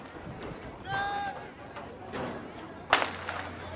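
Starting gun fired once to start a race: a single sharp crack with a short ring-out a little after three seconds in. A short steady tone sounds about a second in, over spectators' chatter.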